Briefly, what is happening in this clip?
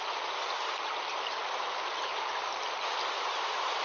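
Shallow stream running over rocks in a small white-water riffle: a steady, even rush of water.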